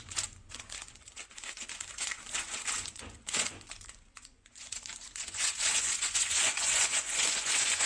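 Foil-lined plastic snack packet crinkling as it is handled, with a short scissor snip about three and a half seconds in as it is cut open. The crinkling grows louder and denser from about five and a half seconds in as the packet is pulled apart.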